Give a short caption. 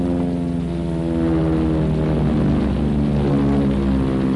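Several propeller-driven biplanes droning in formation flight, their engine pitch slowly rising and falling as the planes pass.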